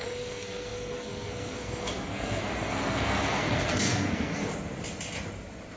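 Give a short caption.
Sankon automatic fabric spreading machine running.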